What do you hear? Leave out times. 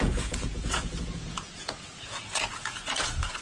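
Handling noise from screws and a cordless drill being picked up and set in place: scattered clicks, knocks and short rustles.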